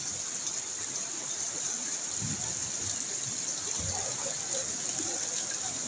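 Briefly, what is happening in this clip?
Heavy rain pouring steadily onto a flooded street, an even hiss of falling rain and running water.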